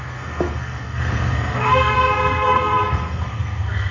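A horn sounding one long steady note for about two seconds, starting about a second in, over a low steady hum.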